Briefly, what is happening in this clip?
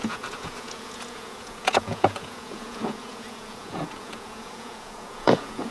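Honeybees buzzing around an open hive in a faint steady hum, with a few sharp knocks and clicks from the hive equipment being handled.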